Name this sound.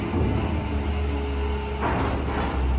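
truck engine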